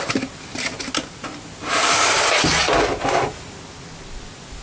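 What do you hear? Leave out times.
Rustling and scraping of foam packing and cardboard with scattered clicks as a miniature metal V-twin model engine is pulled by hand out of its foam-lined box.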